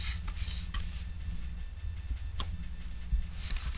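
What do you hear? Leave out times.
Computer keyboard being typed on: scattered single keystrokes and a few short runs of typing, over a low steady hum.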